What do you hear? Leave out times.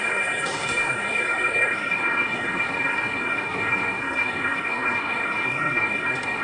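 Train's air horn holding a multi-note chord without a break over the rumble and rail noise of the train.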